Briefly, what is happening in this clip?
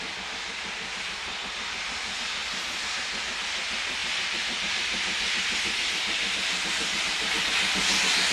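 Steam locomotive pulling away with a loud steam hiss.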